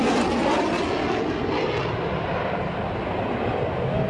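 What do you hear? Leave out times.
Jet aircraft flying low past at speed: loud, continuous jet noise.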